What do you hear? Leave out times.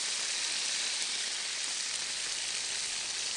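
Food frying in oil in a cast-iron skillet over a campfire.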